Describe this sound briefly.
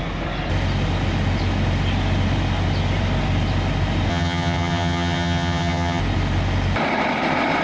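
Fire apparatus diesel engines running steadily, with a pumper engine hooked to a hydrant and supplying hose lines. The level jumps up or down abruptly a few times.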